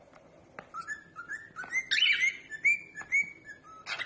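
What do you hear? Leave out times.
Cockatiel whistling short chirpy phrases over and over, each sliding up and down in pitch, with sharp clicks in between.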